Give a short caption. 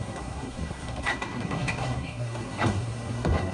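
Mack LEU garbage truck's diesel engine revving up, holding high and dropping back to idle, the rise and fall it makes while the rear loader's hydraulics run.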